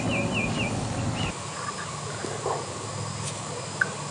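A bird singing a quick run of about five short, falling chirps in the first second, over quiet outdoor background; a low hum drops away about one and a half seconds in.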